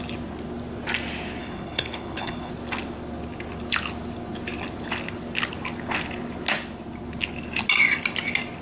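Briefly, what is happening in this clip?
Close-up eating sounds of black bean noodles (jjajangmyeon): slurping and wet chewing, broken by scattered sharp mouth clicks.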